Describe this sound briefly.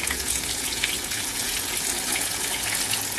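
Tofu frying in hot oil: a steady sizzle full of fine crackling pops.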